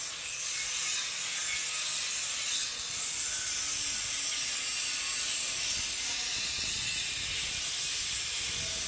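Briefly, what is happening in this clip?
Handheld angle grinder cutting through steel tubing: a steady high whine over a continuous hiss that runs without a break.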